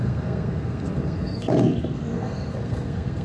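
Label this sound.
handling noise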